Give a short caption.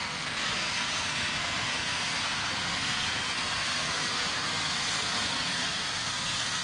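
Airbus A380-841's four Rolls-Royce Trent 970 turbofans running at taxi power as the jet passes close by: a loud, steady rush of jet noise with a faint high whine.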